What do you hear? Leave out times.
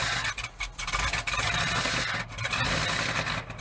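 Ford 460 V8 of a motorhome idling as a low, steady rumble, under loud scraping and rubbing close to the microphone.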